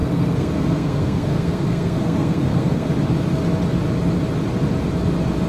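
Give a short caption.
Steady low mechanical hum of an idling vehicle, with a faint steady whine above it.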